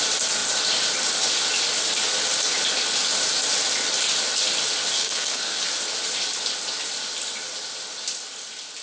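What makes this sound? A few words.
rushing noise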